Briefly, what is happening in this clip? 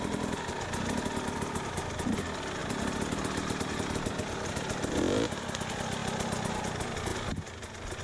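Enduro dirt bike engines running at low speed over rough ground, the revs rising and falling with the throttle.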